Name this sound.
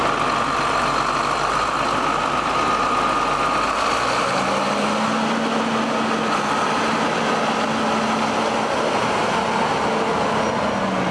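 tractor engine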